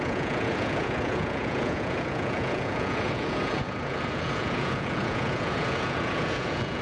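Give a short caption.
Loud, steady jet-engine noise on an airfield flight line.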